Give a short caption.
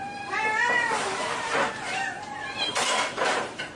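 A cat meowing in several separate calls that rise and fall in pitch, with sharp clattering knocks in between, as of hard objects or dishes being knocked about.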